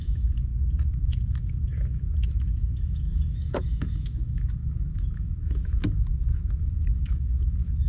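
Scattered sharp clicks of cooked snail shells being handled and picked at during a meal, the strongest about three and a half and five and a half seconds in, over a steady low rumble and a faint steady high whine.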